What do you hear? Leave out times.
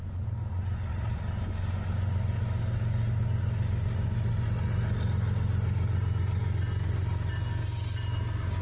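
CSX freight train's diesel locomotives approaching and passing.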